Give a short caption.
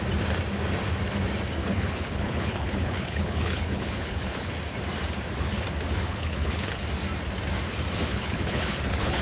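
Loaded covered hopper cars of a freight train rolling past: a steady rumble of steel wheels on rail, with rapid clickety-clack as the wheelsets pass over the rail joints.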